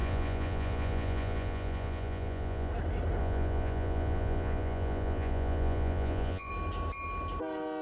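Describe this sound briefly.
Diesel passenger locomotive running steadily at a standstill.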